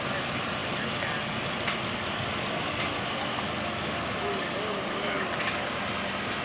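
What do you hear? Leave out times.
Parade float's engine running steadily with a low, even hum while its steel frame is raised, and a few faint clicks.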